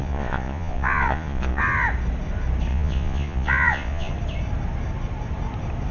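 A crow cawing three times: two caws close together about a second in, and a third a couple of seconds later, over a steady low background rumble.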